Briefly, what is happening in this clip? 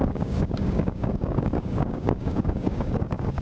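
Wind buffeting the microphone hard as a small fishing boat runs at speed over choppy water, with the outboard engine's low steady hum beneath.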